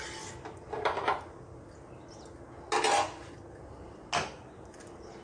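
Metal spatula scraping and stirring in a metal kadhai of oil warming on a gas stove, then metal clanks of spatula and pan: one about a second in, a louder one a little past the middle, and a short sharp click about four seconds in.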